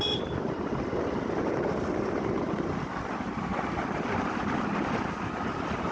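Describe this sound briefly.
Wind rushing over the microphone of a moving motorbike, with steady road and engine noise.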